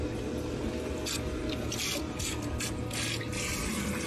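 Water splashing in a boat's livewell as a big largemouth bass is grabbed by hand and lifted out, several short splashes between about one and three and a half seconds in, over a steady low hum.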